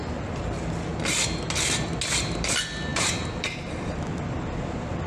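Stiff wire brush scraped in about six quick strokes across a hot steel knife blank on the anvil, scrubbing off forge scale, with a couple of sharp clicks and a faint ring from the steel.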